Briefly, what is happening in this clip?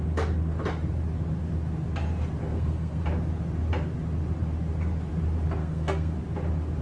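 Irregular light metal clinks and taps as automatic transmission parts and hand tools are handled on a steel workbench, over a steady low hum.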